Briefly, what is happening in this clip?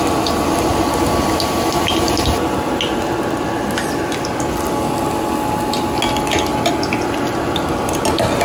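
Breadcrumb-coated bread rolls frying in hot oil in a steel pan: a steady sizzle with frequent crackles and pops, and a few clinks of a metal turner against the pan.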